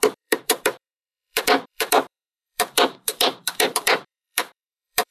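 Small magnetic balls clicking sharply as they snap together one by one, about twenty crisp clicks in irregular clusters with silence in between.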